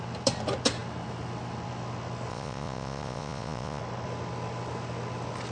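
Residential AC condenser unit running steadily, its compressor and condenser fan humming, after being restarted on a newly fitted capacitor. Two sharp clicks about half a second and half a second in.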